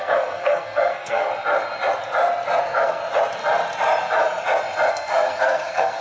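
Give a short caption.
Model freight train running on the layout's track behind the bridge.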